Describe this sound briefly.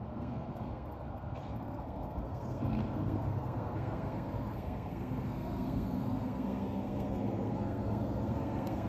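Cars driving past one after another, their engines running at low, steady revs.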